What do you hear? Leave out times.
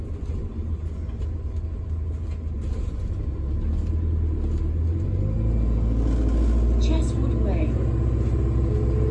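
Alexander Dennis Enviro 400MMC double-decker bus engine and drivetrain heard from inside the passenger saloon while driving.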